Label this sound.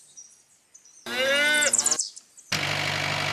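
toy tractor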